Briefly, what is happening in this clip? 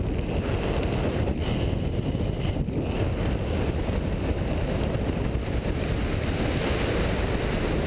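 Wind buffeting a helmet camera's microphone under an open parachute canopy.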